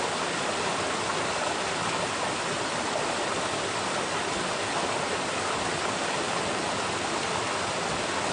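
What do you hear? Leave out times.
Steady rushing water, an even unbroken hiss with no pauses or changes.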